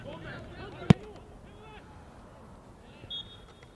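A football is kicked hard about half a second in: one sharp thud, the loudest sound. Players shout around it, and a short high whistle blast sounds near the end.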